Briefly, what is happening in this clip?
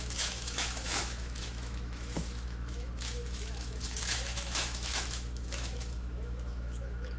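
Trading cards being handled and sorted into stacks.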